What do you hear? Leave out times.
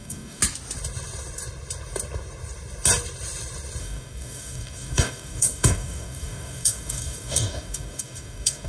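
Firewood crackling in a small tent wood stove: sparse, sharp, irregular pops.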